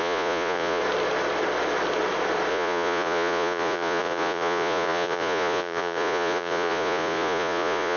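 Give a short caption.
Tractor engine running steadily at road speed, heard from on board the tractor, mixed with a constant rattling road and wind noise.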